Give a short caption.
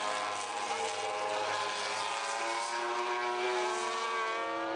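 MotoGP race motorcycle engines running hard, several engine notes sliding slowly in pitch at a steady, loud level.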